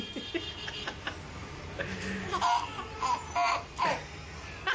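A baby laughing in short, high-pitched bursts, several coming close together in the second half.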